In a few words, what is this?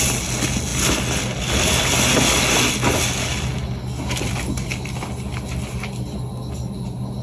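sponge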